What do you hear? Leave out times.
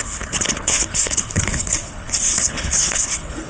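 Thin clear plastic card sleeve crinkling and rustling in the fingers as a trading card is slid into it: many small irregular crackles with a few sharper clicks.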